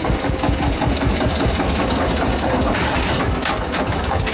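Farm tractor's diesel engine running steadily with a rapid, even firing beat.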